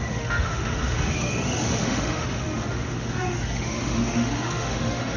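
Battery-powered children's ride-on toy car driving across a concrete driveway: a steady electric motor and gearbox hum that starts a moment in, with its wheels rolling on the concrete.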